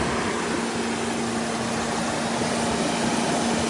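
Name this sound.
truck engine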